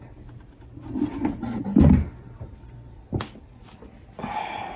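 Objects being handled and set down on a hard surface: some rustling, a heavy thump about two seconds in, a sharp click a second later, then a short rustle near the end.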